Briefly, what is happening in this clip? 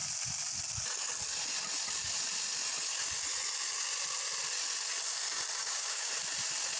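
Onions frying in hot oil in a metal kadai.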